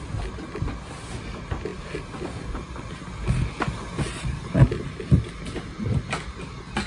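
A deck of tarot cards being shuffled by hand: faint, soft card rustling and light irregular taps, a few slightly louder in the second half.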